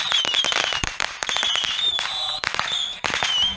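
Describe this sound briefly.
Handheld fireworks, Roman candles and whistling rockets, fired in a rapid exchange: a continual run of sharp pops and bangs mixed with many short, high whistles that drop slightly in pitch.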